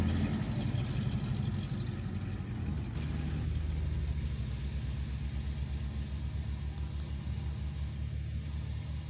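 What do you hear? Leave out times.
Muscle car engine accelerating loudly as it pulls away.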